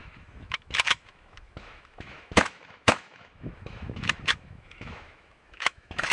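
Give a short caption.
Semi-automatic magazine-fed 12-gauge shotgun firing about twenty shots at close range.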